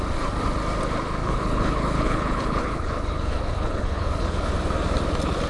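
Motorcycle engine running at a steady pace while riding a rough dirt track, heard from the rider's seat along with wind and road noise.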